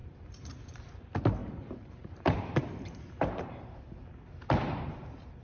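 Sharp knocks from a color guard's drill movements, boot heels stamping and drill rifles being snapped into position: four loud strikes and one lighter one, about a second apart, each ringing briefly in the hall.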